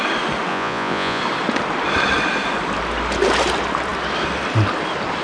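Steady rush of flowing creek water, with a sharp click about three and a half seconds in and a short low thump a second later.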